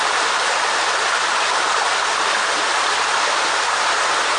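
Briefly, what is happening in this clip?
Creek water trickling steadily through the rocks of a small dam into a pool, an even, unbroken rush of running water.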